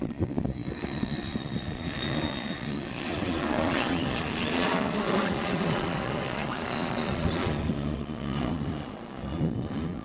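F-15 Eagle's twin Pratt & Whitney F100 turbofan engines passing low overhead on landing approach: a high turbine whine that climbs in pitch about two and a half seconds in, then a loud jet roar swelling through the middle and easing off near the end.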